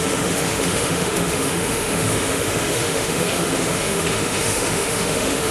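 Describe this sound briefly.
Breadcrumb-coated fish fingers sizzling steadily in hot oil, a continuous frying hiss with light crackles.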